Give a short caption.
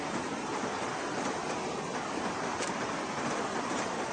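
River water rushing over rocks and rapids: a steady, even hiss. A few light knocks of bamboo poles being handled on the rock are heard over it.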